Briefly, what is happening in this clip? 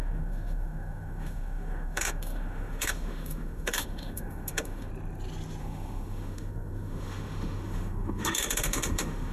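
Steady low road-and-engine rumble heard inside a moving car's cabin, with scattered small clicks and rattles.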